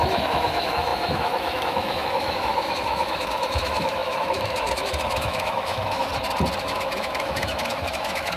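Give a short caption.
Model passenger train running along the layout track: a steady mechanical running sound.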